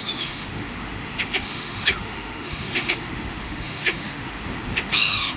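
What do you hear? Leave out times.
Gulls calling.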